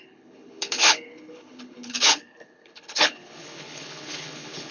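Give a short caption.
Hand work on metal parts.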